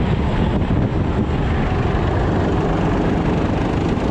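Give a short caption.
Four-stroke racing kart engine running under load, heard from onboard the kart and mixed with wind rush on the microphone; the sound stays steady throughout.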